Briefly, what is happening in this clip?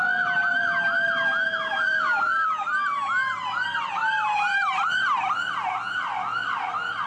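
Sirens of responding fire apparatus, a battalion chief's Ford F-250 and a fire engine, sounding together. Rapid yelp cycles run over slow rising-and-falling wails, and a lower tone glides slowly down. The sirens grow louder as the vehicles approach.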